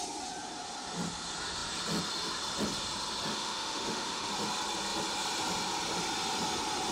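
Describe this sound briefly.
GWR 5600 class 0-6-2 tank locomotive No. 5619 standing with steam hissing steadily, a steady tone under the hiss.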